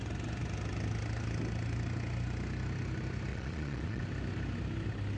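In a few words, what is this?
diesel engine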